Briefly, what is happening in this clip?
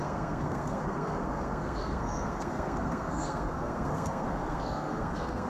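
Steady outdoor hiss and rumble with short, high chirps of small birds scattered throughout, and a few light taps from a Eurasian magpie's beak pecking scraps off the paving stones.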